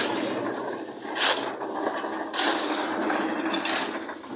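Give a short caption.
Steel shovels scraping and scooping through wet concrete and gravel and knocking against wheelbarrows in irregular strokes, over the steady hum of a running drum concrete mixer.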